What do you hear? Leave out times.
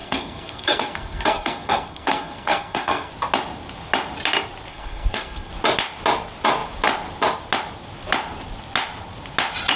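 Hand hammer forging a red-hot leaf-spring steel blade on a steel post anvil.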